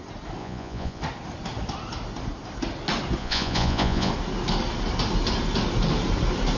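Miniature 15-inch gauge steam locomotive and its train running into the station, growing louder as it approaches. Over a low rumble, a series of sharp clicks and clatters thickens from about three seconds in.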